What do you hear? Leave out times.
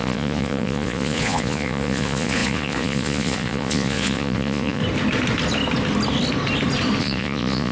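Water sloshing and swishing steadily as several men wade through a pond, dragging a seine net through the water.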